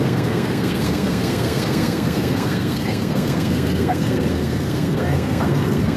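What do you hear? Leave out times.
Long intermodal freight train of container wagons rolling past close by: a steady, loud rumble of wheels on rail.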